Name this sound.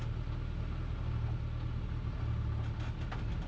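truck engine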